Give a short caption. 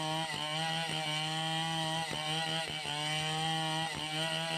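Two-stroke chainsaw running at high revs as it saws through mahogany.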